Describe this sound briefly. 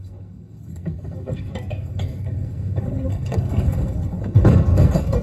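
Vehicle being moved on a steel car trailer and ramps.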